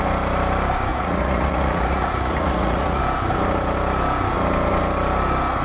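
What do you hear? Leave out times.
Robin EY20 single-cylinder four-stroke engine running the portable generator at steady speed.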